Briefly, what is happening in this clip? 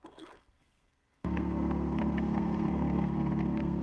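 Small outboard motor pushing a canoe, running at a steady, even pitch.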